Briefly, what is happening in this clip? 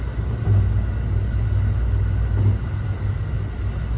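Running noise heard inside an unpowered JR West 321 series trailer car (Saha 321): a steady low rumble of wheels on rail, with occasional short knocks.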